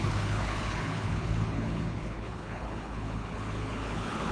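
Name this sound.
background noise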